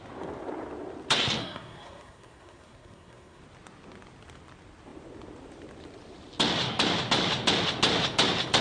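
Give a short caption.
Two separate sharp bangs, each with a short tail.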